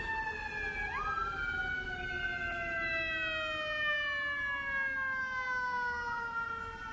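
Fire engine siren wailing: long tones that slide slowly down in pitch, jumping back up about half a second in and again near the end, over a low rumble of city traffic.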